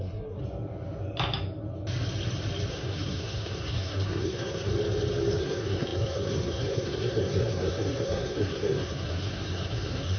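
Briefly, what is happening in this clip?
Bathroom sink tap running, water splashing into the basin and over hands being rinsed.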